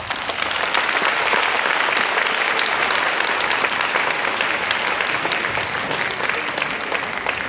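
Audience applauding: a dense crowd clapping that swells just after the start, then slowly dies away.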